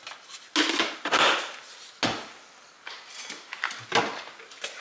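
Kitchen things being handled and set down on a countertop: about seven separate clicks and knocks, the loudest about one and a half seconds in.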